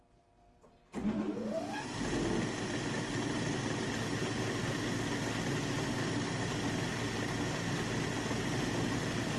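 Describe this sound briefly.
Hardinge DV59 lathe's motor and headstock spindle starting up and running at speed.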